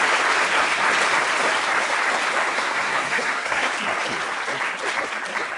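Audience applauding steadily, the clapping thinning a little toward the end.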